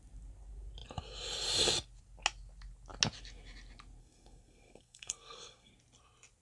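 Close-miked mukbang eating sounds over dumpling soup: chewing, a brief noisy rush about half a second in, then several sharp utensil clicks.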